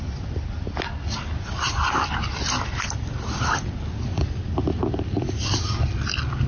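A young macaque biting and chewing ripe mango flesh held out in a person's hand, in short wet bites, with two sharp clicks about two seconds apart near the start.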